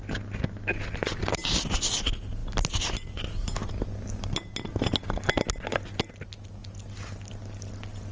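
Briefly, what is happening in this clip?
Persian cats eating close to the microphone.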